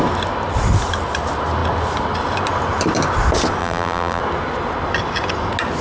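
A few scattered light clicks and taps as small metal carburetor parts are handled, over a faint steady room background.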